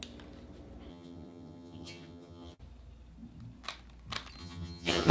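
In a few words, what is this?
popcorn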